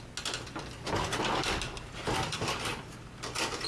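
Wires being pushed and tucked into a sheet-metal high bay light fixture: light clicks and taps, with a longer scraping rustle about a second in.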